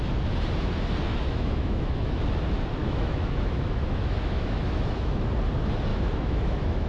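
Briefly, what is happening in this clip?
Steady road noise from a car driving: a low rumble of tyres on the road with wind across the microphone.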